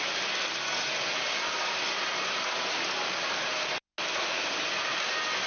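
Spaghetti-packaging line running: the rotary folding carousel and slat conveyor make a steady, dense mechanical noise. The sound cuts out completely for a moment twice, just after the start and about four seconds in.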